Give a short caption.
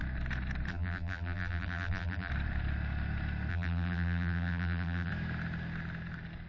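Motorcycle engine running hard with wind buffeting the microphone.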